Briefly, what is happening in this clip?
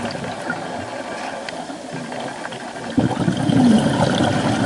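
Scuba diver's regulator breathing, heard underwater.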